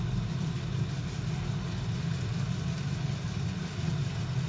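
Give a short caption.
A steady low rumbling hum from the gas hob, with a pot of pork boiling on it. No distinct grinding or knocks stand out.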